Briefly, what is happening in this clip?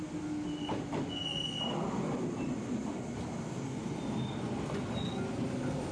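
Shizuoka Railway 1000-series two-car electric train passing close by and slowing into the station.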